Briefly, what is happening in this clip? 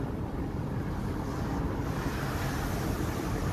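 Engine and road noise heard inside a moving vehicle's cabin, with wind noise on the microphone.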